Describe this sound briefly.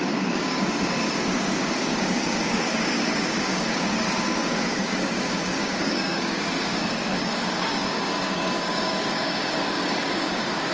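Automatic mung bean cake frying line running.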